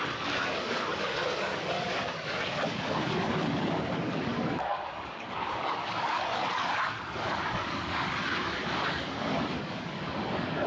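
Jet engine noise from Blue Angels F/A-18 Hornets flying past: a loud, steady rush that swells twice in the middle.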